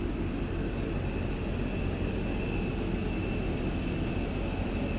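Jet airliner's engines running steadily: a constant rumble with a steady high whine over it.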